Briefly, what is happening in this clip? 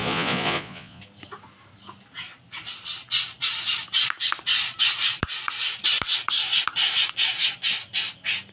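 Young greater coucal (Centropus sinensis) begging for food.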